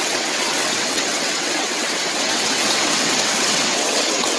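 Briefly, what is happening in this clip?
A rocky stream running steadily, a constant rush of water over stones.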